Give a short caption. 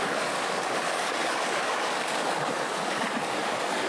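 Shallow seawater washing and trickling over and between shore rocks: a steady rush of moving water that rises and falls a little.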